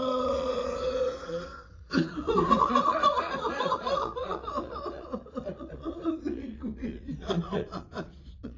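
A man's long, steady-pitched belch from gulping carbonated mineral water, ending suddenly about one and a half seconds in. Then two men laugh loudly, fading toward the end.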